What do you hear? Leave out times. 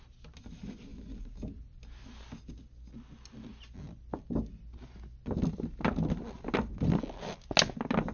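Hands handling a 10-inch tom fitted with a new clear Evans head, rubbing and pressing on the plastic head and shifting the shell and rim.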